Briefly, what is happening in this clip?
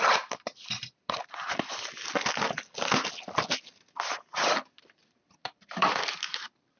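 A sealed trading-card box and its wrapping being torn open and handled: a run of irregular crinkling, crackling and tearing.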